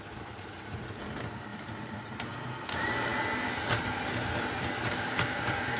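Electric hand mixer running, its beaters whisking egg yolks with sugar in a glass bowl, with occasional clicks. About three seconds in it gets louder and a steady whine comes in.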